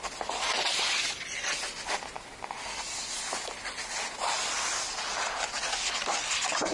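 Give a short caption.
Pages of a paperback book being turned and pressed flat by hand.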